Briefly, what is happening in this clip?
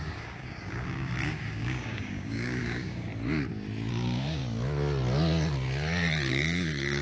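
Yamaha YZ450F dirt bike's four-stroke single-cylinder engine revving hard and backing off as the bike is ridden around a motocross track, its pitch rising and falling over and over with throttle and gear changes.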